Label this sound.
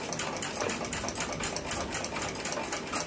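clock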